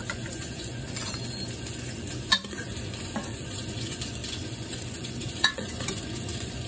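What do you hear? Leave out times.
Onion frying in oil in a frying pan: a steady sizzle with a few sharp clicks.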